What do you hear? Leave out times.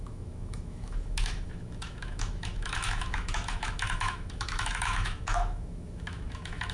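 Typing on a computer keyboard.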